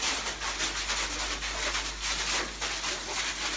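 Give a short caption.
Footsteps crunching and shuffling irregularly on a packed-snow floor, over a steady low hum.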